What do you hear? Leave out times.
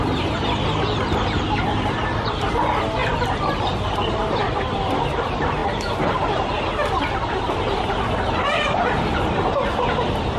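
Chickens clucking now and then.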